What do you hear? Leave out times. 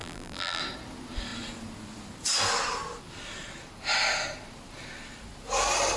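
A man breathing hard during a set of bodyweight squats.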